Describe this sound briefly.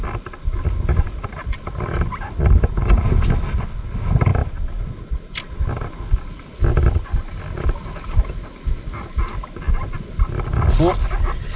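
Wind buffeting the camera microphone over open water on a kayak, with the rustle and a few sharp clicks of a spinning rod and reel being handled.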